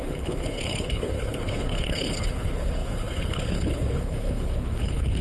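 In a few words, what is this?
chairlift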